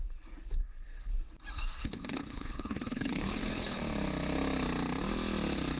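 Dual-sport motorcycle engine starting about one and a half seconds in, then running with the throttle blipped up and down several times. Before it, rumble and handling knocks on the helmet microphone.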